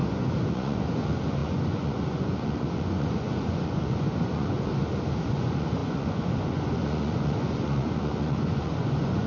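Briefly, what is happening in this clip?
Loud, steady rushing roar of water, even and unbroken throughout.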